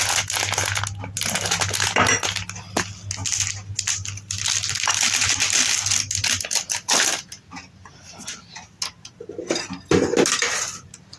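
Thin plastic bag crinkling as cocoa powder is shaken out of it, then a metal spoon scraping and clicking against a glass bowl as flour and cocoa powder are stirred together.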